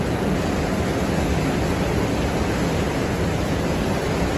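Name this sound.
rain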